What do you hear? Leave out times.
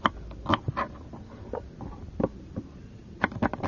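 Kitchen knife slicing an onion on a wooden cutting board: a quick, uneven run of light taps as the blade meets the board.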